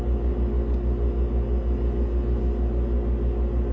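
An electric milk frother running mid-cycle while frothing oat milk: a steady low motor hum that pulses evenly a few times a second.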